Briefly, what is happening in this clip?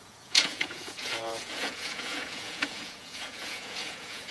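Sewer inspection camera's push cable being fed out down the line, rubbing and scraping steadily.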